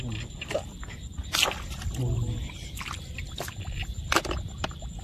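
Hands working through wet mud and shallow water, with a few sharp clicks, the loudest a little past a second in and again about four seconds in.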